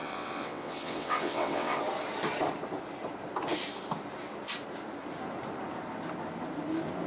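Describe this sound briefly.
Interior running sound of a Mitsubishi Fuso Aero Midi KK-MK23HM route bus moving slowly in traffic.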